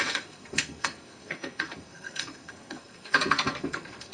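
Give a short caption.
Irregular clicks and taps of an AK pistol grip and its mounting screw being handled and fitted against the rifle's steel receiver.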